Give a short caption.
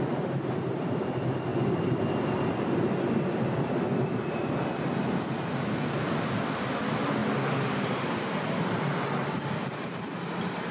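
An elevated metro train, a Bangkok BTS Skytrain, running along the viaduct overhead.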